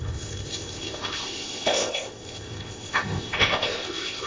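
Steel dishes and cutlery clattering during washing-up, with a few sharp clinks about two seconds in and again near three and a half seconds.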